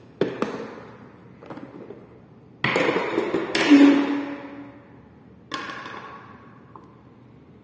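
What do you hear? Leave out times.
Plastic lids and stainless steel food containers of an electric lunch box warmer being opened and handled: a series of separate knocks and clatters.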